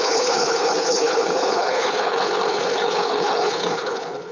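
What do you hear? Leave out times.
Drill press running steadily while its bit bores a shallow dowel hole into a wooden workpiece, the descent halted by a wooden sleeve on the bit acting as a depth stop.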